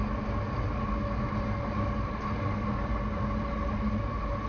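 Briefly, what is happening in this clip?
Train running through a mountain tunnel.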